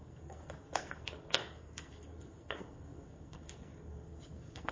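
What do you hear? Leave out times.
Photocards and plastic binder sleeves being handled.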